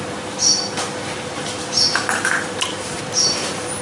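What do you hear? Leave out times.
Small plastic cup knocking and clattering on a concrete floor as a young macaque handles it.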